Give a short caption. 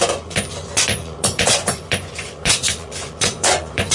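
Forge fire burning with a steady low hum.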